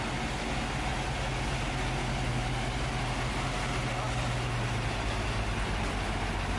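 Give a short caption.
Heavy diesel engines of dump trucks and a wheel loader idling close by: a steady low engine drone that holds through the whole stretch.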